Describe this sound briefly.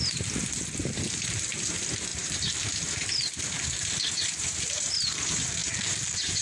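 Steady rain falling, a dense even hiss.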